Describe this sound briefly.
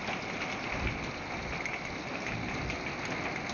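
Heavy rain pouring steadily onto a wooden deck and plastic buckets during a thunderstorm.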